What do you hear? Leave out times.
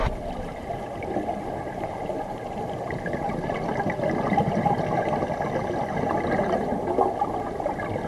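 Muffled underwater noise picked up by a camera in its waterproof housing: a steady, low rush of water.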